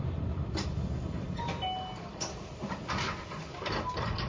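City bus slowing to a halt at a stop: the engine rumble fades about halfway through, with a brief squeal and then several sharp air hisses and clunks of the brakes and doors.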